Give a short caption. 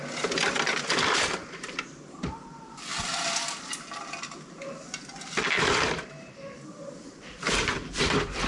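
Arugula leaves rustling as handfuls are laid into a clear plastic salad ring on a plate, in several short bursts of rustling and handling noise.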